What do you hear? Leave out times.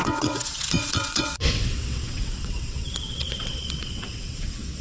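Food sizzling in a hot metal pan.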